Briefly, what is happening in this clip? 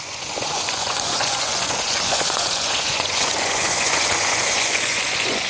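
A stuffed chicken roll, skin on, sizzling and crackling in hot oil in a frying pan as it is turned and browned on all sides.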